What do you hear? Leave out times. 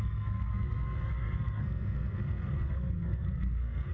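Toyota 4AGE 1600cc twin-cam four-cylinder on 48mm individual throttle bodies, in an MG Midget race car on track, heard from inside the open cockpit. The engine pitch climbs repeatedly and drops back at gear changes and lifts, over a heavy low rumble.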